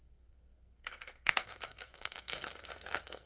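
Thin clear plastic snack packet crinkling as it is pulled from its cardboard box and handled: a dense run of crackles starting a little over half a second in.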